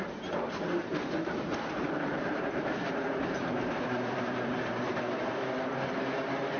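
Electric street tram running on its rails, heard from the open front platform: a steady hum from the running gear, with a cluster of wheel clacks over the track between about a half and one and a half seconds in.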